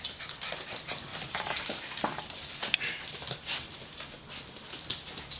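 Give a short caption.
Gordon Setter puppies at play: a steady scuffle of fabric rustling and many quick clicks and scratches as they wrestle and tug on a fleece blanket over a tiled floor.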